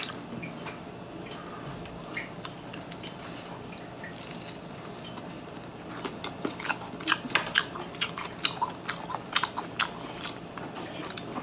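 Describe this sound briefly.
Close-miked chewing and biting of a chicken wing, gnawing the meat off the bone.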